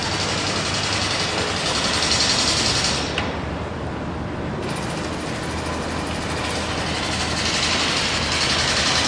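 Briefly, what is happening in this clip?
Rivet hammer generator running steadily, a constant low hum under a broad mechanical hiss.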